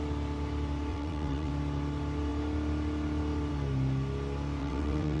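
Off-road trial vehicle's engine running under load at steady revs. The revs drop briefly about three and a half seconds in, then rise again near the end.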